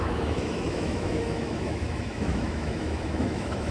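Steady low rumble of a heavy engine running at an even pitch and level.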